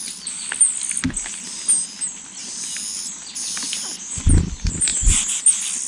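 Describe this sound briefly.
Niltava nestlings begging with a dense, continuous stream of high, thin, rapid chirps as the parents bring food. A few dull thumps are scattered through it.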